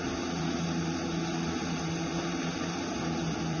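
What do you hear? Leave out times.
Hydraulic pump motor of a radio-controlled model CAT 336 excavator running with a steady whine that drops out and comes back several times as the boom, arm and bucket are worked. A few sharp clicks come through along the way.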